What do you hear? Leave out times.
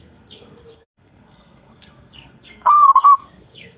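Zebra dove (local perkutut) calling.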